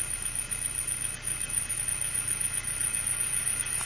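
Insects trilling steadily, a continuous high-pitched buzz, over a faint low hum.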